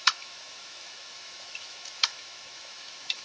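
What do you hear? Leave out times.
Computer keyboard keys pressed one at a time, as separate sharp clicks.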